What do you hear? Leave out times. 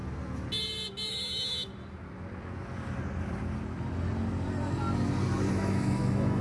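A vehicle engine running steadily.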